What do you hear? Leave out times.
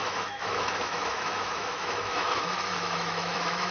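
Bosch kitchen machine's blender jug running at speed, blending chunks of cucumber, celery, green apple and ginger into a smoothie. It is loud and steady.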